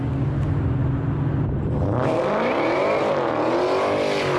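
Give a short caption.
A V8 Dodge Challenger doing a burnout.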